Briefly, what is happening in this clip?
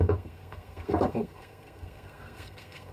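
Insulated multi-function electrician's pliers set down on a wooden worktop.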